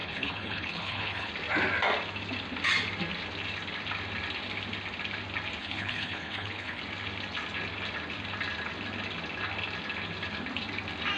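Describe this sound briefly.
Chicken pieces deep-frying in hot oil, a steady sizzle.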